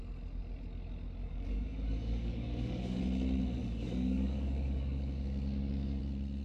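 Engine of a heavy marina boat-handling vehicle running, picking up revs about two seconds in and then holding steady under load.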